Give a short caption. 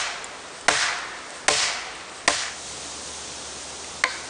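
Sharp wooden knocks of a maple log being split, its axe and wooden wedges struck with another log used as a club.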